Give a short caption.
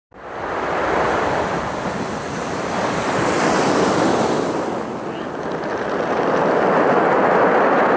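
Ocean surf.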